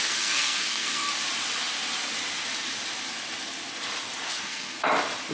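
Drained ground beef with taco seasoning sizzling in a hot skillet after a little water has been added, a steady hiss that slowly gets quieter. A sharp knock near the end.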